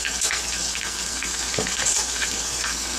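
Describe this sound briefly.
Bacon-wrapped chicken shallow-frying in hot grease in a skillet.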